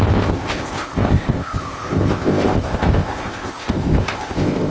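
Violent storm gusts blasting the phone's microphone: a heavy, rumbling rush of wind that swells and dips unevenly.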